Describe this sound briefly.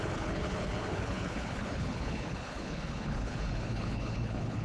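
City street traffic.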